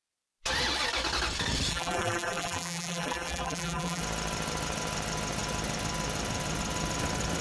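A car engine starting about half a second in, firing unevenly for a moment and then settling into a steady idle.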